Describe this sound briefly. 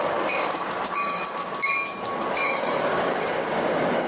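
SEPTA commuter train of Comet coaches approaching and running past close by: a rising rush of wheels on rail that settles into a steady, loud rumble with clickety-clack over the rail joints.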